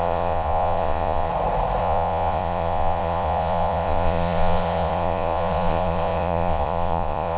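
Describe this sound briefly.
Onboard sound of a radio-controlled model jet in flight: its motor runs steadily under rushing air. The motor's pitch wavers a little up and down as it flies.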